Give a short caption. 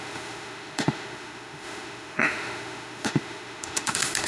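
Typing on a computer keyboard.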